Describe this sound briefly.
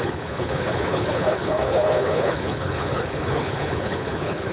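Freight cars of a manifest train (hopper cars, boxcars and tank cars) rolling past: a steady rumble and clatter of steel wheels on the rails.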